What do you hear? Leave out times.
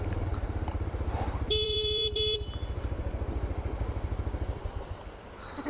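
Motorcycle engine running with a fast low throb.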